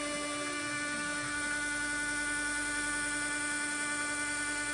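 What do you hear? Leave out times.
CNC milling machine spindle running with a steady whine while an end mill cuts the outer profile of a metal plate.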